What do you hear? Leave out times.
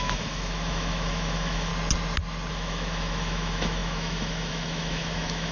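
Jeep Wrangler engine idling steadily while stuck in ruts during a strap recovery.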